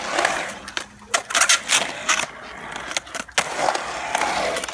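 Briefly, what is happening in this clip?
Skateboard wheels rolling on a concrete bowl, the rumble swelling and fading as the rider carves the walls, with many sharp clacks of the board and trucks hitting the concrete.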